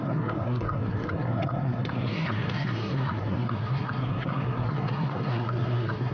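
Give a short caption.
Car engine and road noise droning steadily inside the cabin.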